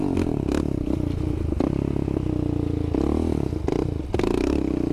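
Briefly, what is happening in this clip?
Yamaha Raptor 700 ATV's single-cylinder four-stroke engine running under a light throttle, its pitch rising and falling as the throttle is worked.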